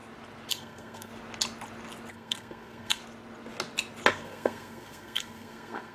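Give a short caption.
Close-miked chewing of sauced fried chicken: a mouth working on a full bite, with many irregular sharp crunches and smacks.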